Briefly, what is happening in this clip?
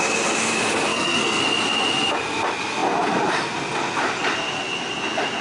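R160 subway train pulling out of an underground station and accelerating away, with a steady loud running noise.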